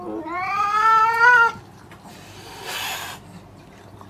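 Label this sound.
cat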